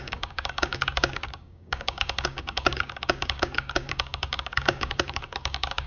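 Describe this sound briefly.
Fast typing on a stock, unmodded IQUNIX OG80 Dark Side plastic-cased mechanical keyboard: a dense run of keystroke clacks.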